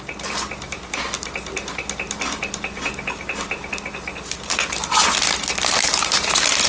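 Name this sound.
snack wrapper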